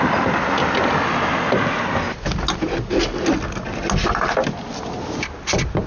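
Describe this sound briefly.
A canoe being handled and loaded onto a pickup truck: a series of sharp knocks and bumps.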